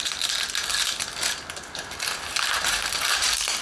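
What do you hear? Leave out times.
Crisp, deep-fried skin of a pork leg (crispy pata) crunching and crackling as a knife cuts through it.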